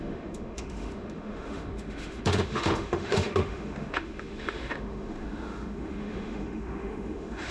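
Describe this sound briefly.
Tools being handled on a sheet-metal tabletop.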